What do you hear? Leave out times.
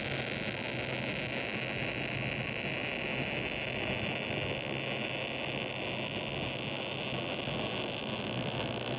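Wire-feed welding arc crackling and sputtering steadily as a bead is run on steel.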